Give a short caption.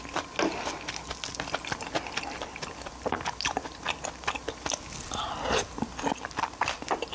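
Close-miked eating: chewing and crunching with frequent small irregular mouth clicks and a few louder ones.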